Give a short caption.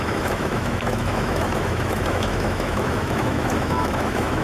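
Steady rain falling: a dense hiss full of small drop ticks.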